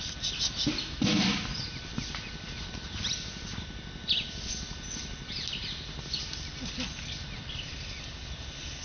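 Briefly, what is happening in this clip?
Birds chirping on and off over outdoor background noise.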